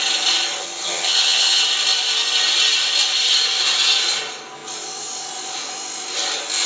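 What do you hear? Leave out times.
Electric chicken-cutting machine's circular blade sawing through a whole raw chicken, bones included: a loud grating noise over the motor's steady hum.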